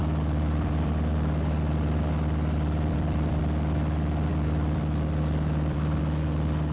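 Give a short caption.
Piper L-21 Super Cub's piston engine and propeller running steadily at one unchanging pitch, heard inside the cockpit during the climb-out after takeoff.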